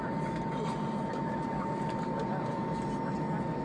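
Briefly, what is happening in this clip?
Steady cabin noise of an Airbus airliner taxiing to the gate after landing, its jet engines at idle with one steady high whine running through. A low murmur of passenger voices sits under it.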